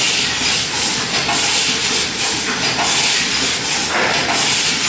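Automatic bag-packing machine running: a steady hissing mechanical noise that swells in a regular cycle about every one and a half seconds, with one sharp, louder burst about four seconds in.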